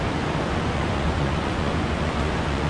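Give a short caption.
Steady rushing roar of water pouring from a dam's spillway into the river below.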